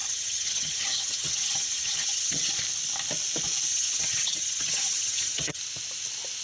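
Crab pieces with onion frying dry in a non-stick pan: a steady sizzle, with a wooden spatula stirring and scraping through them in irregular strokes. No water or gravy is added; the crab is being roasted dry. The sound dips briefly about five and a half seconds in.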